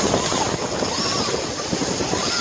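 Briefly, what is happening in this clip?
Wind buffeting the microphone over the steady rush of waves and water along a sailing catamaran's hulls under way.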